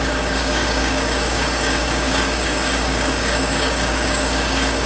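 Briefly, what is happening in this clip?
Tesla coil buzzing as it drives a discharge through low-pressure krypton in a glass bottle, with a vacuum pump running as the krypton is pumped out. The sound is a steady, unchanging hum with a high whine.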